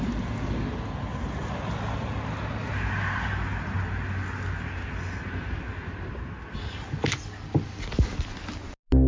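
Steady low background hum, with a few sharp clicks about six and a half to eight seconds in, then a sudden loud sound starting just before the end.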